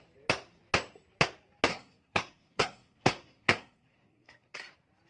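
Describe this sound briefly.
Blacksmith's hand hammer striking a chainsaw bar being forged into a knife blade on a small post anvil.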